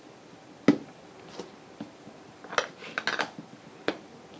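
Light clicks and taps of small craft items being handled and set down on a desk: a sharp tap about a second in, a quick cluster of clicks around three seconds, and another tap near the end.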